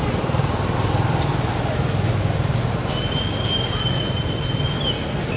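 Outdoor ambience: a steady low rumble, with a long, level high whistle starting about halfway through and holding for about two seconds, then a short repeat of it near the end.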